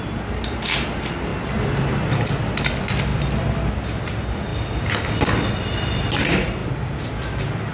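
Small metallic clicks and clinks as a bolt is pushed through a pulley wheel and its red bracket by hand; a handful of sharp clicks spread out, the two loudest about five and a half and six and a half seconds in.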